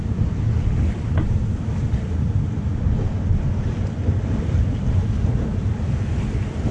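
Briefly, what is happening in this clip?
Steady wind noise on the microphone over the rush of water past a sailboat's hull while it sails heeled over.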